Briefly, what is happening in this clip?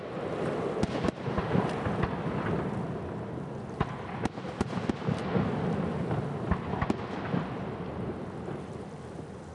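Aerial firework shells bursting in rapid succession: a dense run of bangs over a continuous rumble.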